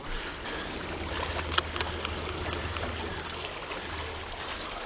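River water running steadily, with a low rumble and a few light clicks and taps.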